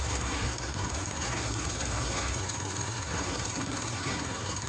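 An engine running steadily, with a low rumble that eases about halfway through.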